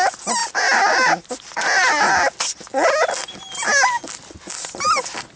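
A litter of young puppies squeaking and whimpering while they nurse at their mother, many short high cries overlapping in quick succession.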